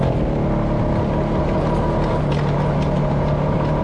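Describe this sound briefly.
Honda FourTrax Foreman ATV engine running steadily at trail speed.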